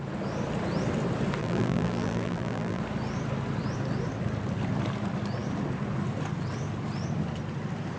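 Steady wash of gentle surf on a rocky shore, with a bird giving short rising chirps over and over, about one a second.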